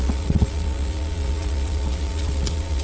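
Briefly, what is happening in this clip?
Steady low electrical hum.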